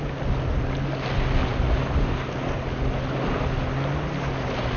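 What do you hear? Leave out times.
Waves breaking and washing in the surf, with wind on the microphone, over a steady low hum of a boat engine running.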